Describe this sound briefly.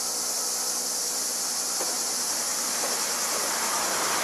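A distant electric InterCity train running past with rolling noise under a steady high hiss.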